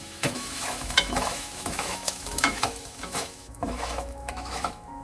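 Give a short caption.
Fried tofu cubes dropping into bubbling gochujang sauce in a nonstick frying pan and being tossed with a wooden spatula: sizzling, with repeated sharp clicks and knocks of the tofu and spatula against the pan.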